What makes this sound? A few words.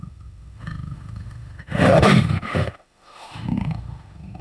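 big cat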